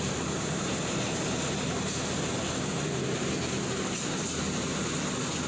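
Steady hiss and low hum of a small running machine, with a few faint clicks.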